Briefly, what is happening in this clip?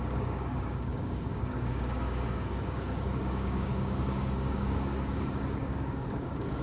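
Fire truck engine running as the truck drives along, heard from inside the cab with road and wind noise.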